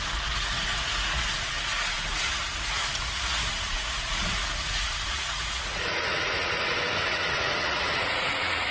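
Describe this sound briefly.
Sliced sausage frying in hot oil in a skillet, a steady sizzle that starts suddenly as the pieces are tipped into the pan.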